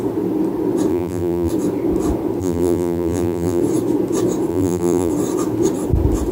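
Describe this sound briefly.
Glass dip pen nib scratching faintly across paper in quick, repeated short strokes as it writes letters and hatching, with brief pauses between bursts of strokes.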